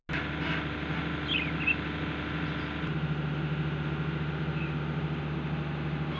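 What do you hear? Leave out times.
A steady mechanical hum from a running motor, its pitch shifting slightly a few times.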